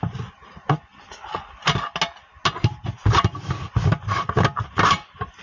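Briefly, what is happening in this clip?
Irregular metal knocks and scrapes as the loose lock ring on a crane's split-rim wheel is worked at to get it off.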